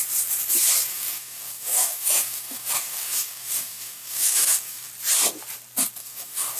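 Thin clear plastic bag crinkling and rustling in irregular bursts as it is pulled and bunched off a speaker stand.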